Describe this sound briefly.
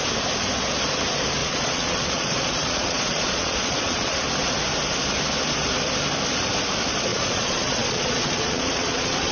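Small waterfall of two thin streams splashing into a shallow rock pool: a steady, even rush of falling water.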